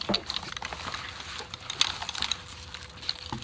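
Nylon tactical chest rig being handled: fabric and webbing rustling, with scattered light, irregular clicks and taps from its straps and plastic buckles.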